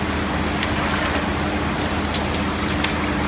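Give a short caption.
Steady running, trickling water over a low steady hum.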